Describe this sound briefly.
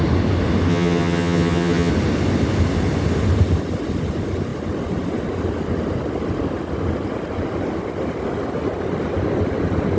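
Steady rumbling wind on the microphone mixed with small waves washing over the sand at the water's edge.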